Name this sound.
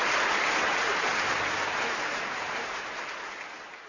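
applause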